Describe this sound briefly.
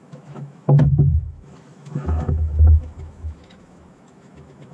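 Irregular bursts of light clicks, knocks and rubbing with dull thumps: a Bimmerworld tunnel-mount gear shifter and its lever being handled and shifted into position on the car's transmission tunnel.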